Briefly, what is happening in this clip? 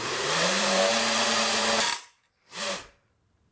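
RC brushless motor with a 3D-printed propeller throttled up in repeated bursts.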